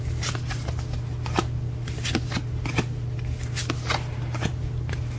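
A small stack of Pokémon trading cards being flipped through by hand, each card slid from the back to the front: a quick, irregular series of light clicks and paper swishes.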